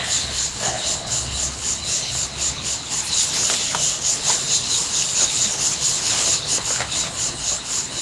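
Insects chirping in a steady, high, rapid pulse, with a couple of faint ticks near the middle.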